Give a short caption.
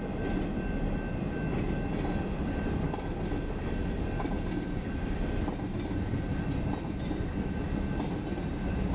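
Train cars rolling through a grade crossing: a steady rumble of wheels on rail with faint clicks over the rail joints and a thin, steady high-pitched wheel squeal above it.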